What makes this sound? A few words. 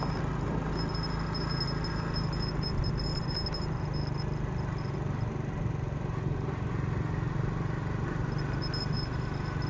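motorcycle engine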